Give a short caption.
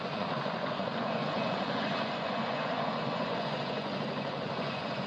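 Helicopter in a hover-taxi during an external-load lift.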